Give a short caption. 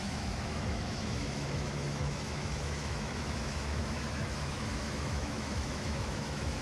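Single-engine turboprop jump plane running steadily close by, a loud, even engine and propeller noise with a low hum underneath.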